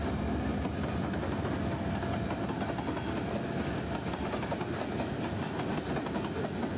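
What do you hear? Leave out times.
Diesel freight locomotive passing close by.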